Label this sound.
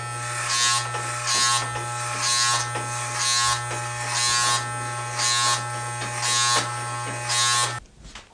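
hair clippers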